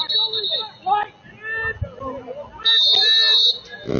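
Referee's whistle blown twice during a lacrosse game: a short blast near the start, then a longer, louder blast about three seconds in. Voices call out on the field around it.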